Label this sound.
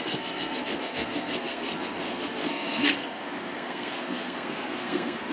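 spray bottle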